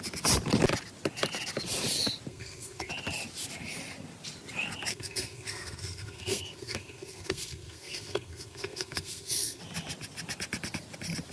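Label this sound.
pencil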